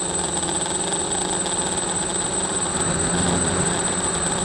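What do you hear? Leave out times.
Multirotor drone's motors and propellers whining steadily, heard from the drone's own on-board camera.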